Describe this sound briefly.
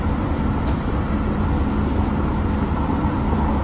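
Keisei 3050-series electric commuter train running steadily at speed, heard from inside the driver's cab: continuous running noise of wheels on rails with a faint constant hum.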